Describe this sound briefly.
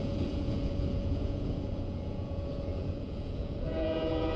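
Freight train of autorack cars rolling past close by, a heavy rumble of wheels on rails.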